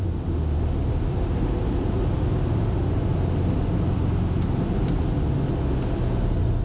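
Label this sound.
aircraft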